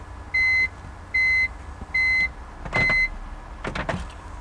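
BMW E46 dashboard warning chime beeping with the ignition on: short, clear, high-pitched beeps about every 0.8 seconds. They pause after about three seconds while the ignition key clicks two or three times as it is cycled to prime the fuel pump, then resume near the end.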